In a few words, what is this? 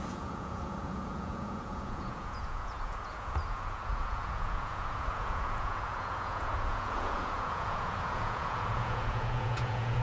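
diesel engine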